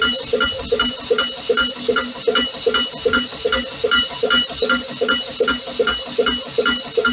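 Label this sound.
Stirling engine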